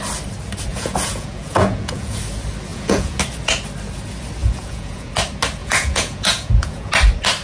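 Hands slapping and patting a lump of corn masa dough: a few separate sharp slaps, then a quicker run of pats in the last few seconds as a portion is pressed flat between the palms.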